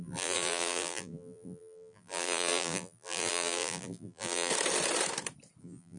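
Small electric domestic sewing machine stitching a seam through cotton fabric, running in short bursts and stopping between them several times as the fabric is guided and repositioned.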